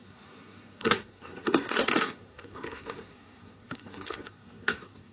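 Small hard makeup items being handled, clicking and clinking against one another in a few sharp bursts: about half a second in, around one and a half seconds in, and twice near the end.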